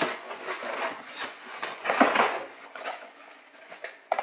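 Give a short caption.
Unboxing cookware: a cardboard box and its packaging rustling and scraping in repeated bursts as they are handled.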